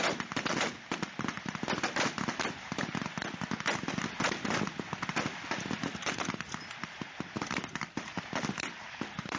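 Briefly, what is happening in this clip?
Rifle fire from many shooters along a firing line.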